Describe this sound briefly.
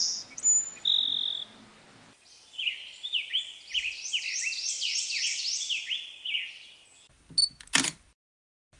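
Songs of several different wild birds in short pieces that cut off abruptly one after another.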